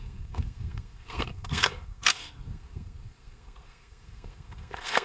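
Several sharp, separate clicks and clacks of guns being handled on a homemade twin-rifle spinning rig. Three come close together about one and a half to two and a half seconds in, the last of them the loudest. A quiet spell follows, then one more click near the end.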